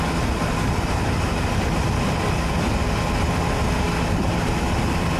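Triumph Sprint ST1050's three-cylinder engine running steadily at motorway cruising speed, heard through a helmet camera over heavy wind and road noise.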